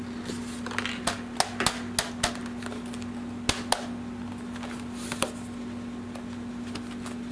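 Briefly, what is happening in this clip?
Plastic laptop case and cover panel being handled while the machine is taken apart: scattered clicks and taps.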